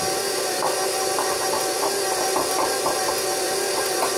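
Electric stand mixer running steadily while it beats cookie dough, its motor giving an even hum, with light irregular clicks on top.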